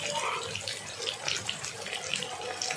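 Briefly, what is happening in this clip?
Chicken tomato masala frying in oil in a wok: a steady sizzle with frequent small pops and crackles.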